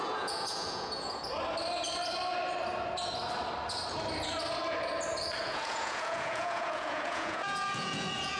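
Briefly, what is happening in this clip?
Live basketball game sound in a gym: the ball bouncing on the court and players' voices echoing in the hall.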